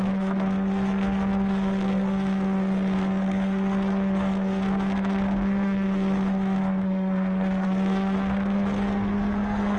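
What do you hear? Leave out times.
Electric motor and propeller of a remote-control airplane running at a steady, loud whine, heard close up from on board. The pitch shifts slightly up and down a few times as the throttle changes.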